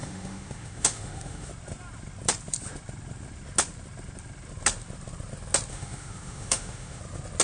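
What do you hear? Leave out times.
A blade chopping at a fallen branch to clear a trail.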